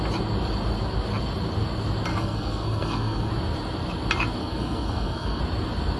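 A wooden spoon stirring chopped onions in a coated frying pan, giving a few light, irregular clicks and scrapes against the pan over a steady low background rumble.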